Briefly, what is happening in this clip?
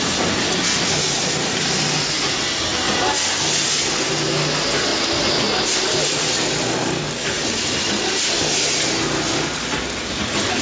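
Multihead weigher and bagging machine running on cat food kibble.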